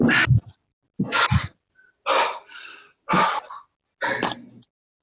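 A man exhaling hard about once a second, five puffs in all, some followed by a quick intake of breath, each in time with a rep of a seated tuck-up exercise.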